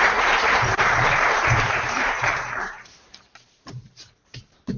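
Audience applauding, dying away about three seconds in, then a few scattered last claps.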